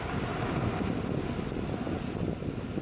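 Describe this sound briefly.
Airbus A350-941 jet on final approach, its Rolls-Royce Trent XWB engines a distant, steady rumble mixed with wind buffeting the microphone.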